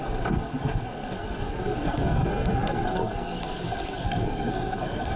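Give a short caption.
Underwater sound of a scuba dive heard through the camera housing: a steady rushing water noise.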